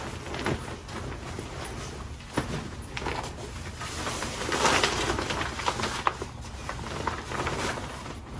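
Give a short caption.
Rustling and shuffling of a quilted fabric cargo liner and its plastic packaging being handled and unfolded.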